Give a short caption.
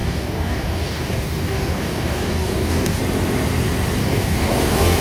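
A motor vehicle passing by.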